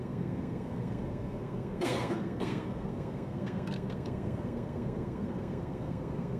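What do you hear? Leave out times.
Steady background hum of a theatre hall.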